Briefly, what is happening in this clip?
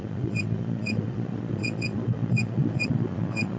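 Handheld RF/EMF meter beeping faintly.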